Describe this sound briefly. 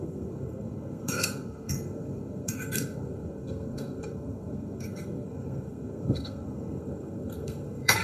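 Cutlery clinking and scraping against a plate during a meal, in scattered short clicks.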